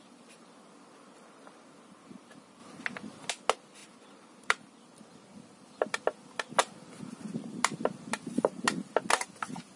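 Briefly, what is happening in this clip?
Fingers working a cotton swab against a hole in a thin aluminium beer can.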